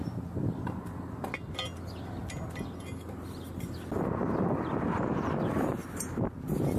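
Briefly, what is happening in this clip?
Water spraying under pressure from a leak in a rusty water supply pipe, where the pipe was kinked.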